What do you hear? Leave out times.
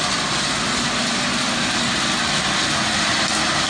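G-scale model train running fast on metal track laid on a hard floor: a steady rolling rush of wheels and motors.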